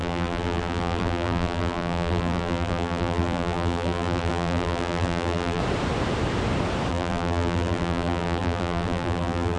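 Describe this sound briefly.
Mountain stream rushing over boulders.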